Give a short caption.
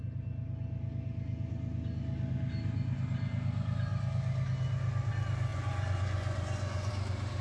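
BNSF diesel freight locomotives passing close by.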